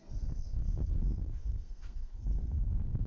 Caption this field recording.
Woman singing with her little baby